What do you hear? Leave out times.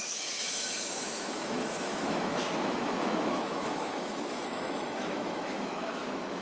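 MBTA Orange Line subway train, 01200-series cars, pulling out of an underground station and running past. Its wheels rumble on the rails.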